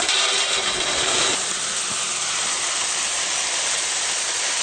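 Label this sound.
mallet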